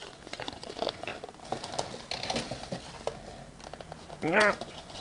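Cardboard and plastic packaging being handled and pulled apart by hand: faint scattered rustling and small clicks. A brief voice sound, the loudest event, comes about four and a half seconds in.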